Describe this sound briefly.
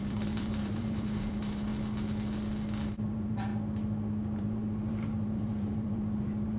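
A steady mechanical hum.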